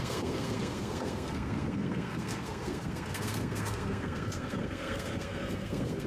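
Tourist road train, a wheeled mini train, running along the street, heard from aboard one of its open carriages: a steady engine drone with road and carriage rumble. Two sharp knocks come about half a second in and again about half a second later.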